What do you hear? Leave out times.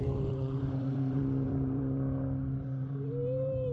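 A race car passing close at full throttle on the straight.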